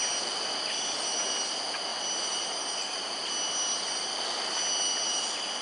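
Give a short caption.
A steady chorus of insects, several constant high-pitched tones trilling together without a break, over a soft background hiss.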